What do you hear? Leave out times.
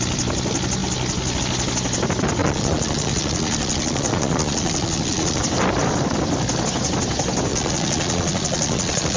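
Helicopter close by, its rotor chopping rapidly and steadily over the drone of its engine.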